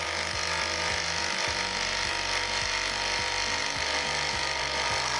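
Cordless power driver running continuously under load, driving an 8 x 100 heavy duty timber screw into hardwood, then stopping abruptly near the end as the screw goes home.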